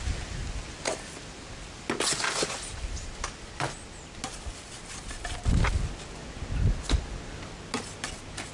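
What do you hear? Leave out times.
Trowel working sand-and-cement mortar: irregular scrapes and taps as it scoops from a bucket and slaps dollops onto a stone wall, with a few duller thuds.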